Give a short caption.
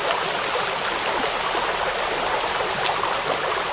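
Steady rushing of a flowing stream or river, an even wash of water noise without wave surges.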